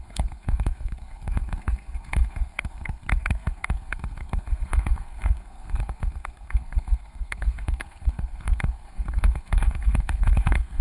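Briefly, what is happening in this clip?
Mountain bike riding over a loose gravel dirt track: dense, irregular rattling and knocking from the tyres and bike over the stones, with a low wind rumble on the microphone.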